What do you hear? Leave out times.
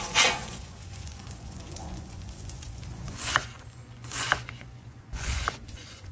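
Food-preparation sounds: several separate sharp knocks and clatters.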